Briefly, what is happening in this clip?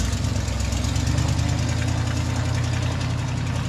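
1970 GMC 5000 straight truck's engine running as the truck pulls away and drives across a field.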